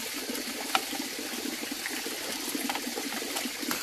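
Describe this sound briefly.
Steady trickling, running water, with a few sharp clicks and clinks of pliers working chain-link fence wire.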